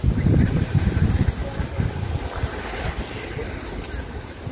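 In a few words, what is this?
wind noise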